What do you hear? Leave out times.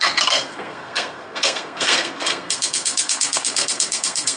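Kitchenware knocks and clicks.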